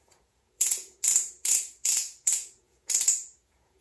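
Ratcheting clicks from the twist base of a Revlon Kiss Cushion Lip Tint pen being cranked to push the tint up to its cushion tip: six short clicking turns, about two a second.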